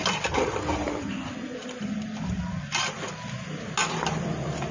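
Metal ladle stirring chopped duck in an aluminium pot, scraping and clinking against the pot a few times, with the food sizzling.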